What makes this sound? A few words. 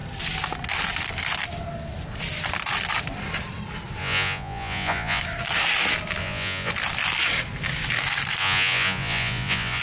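dry sand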